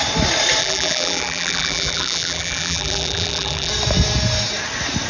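Handheld rotary grinder running steadily with a high whine while porting a motorcycle cylinder head, with a couple of short knocks of workshop clatter.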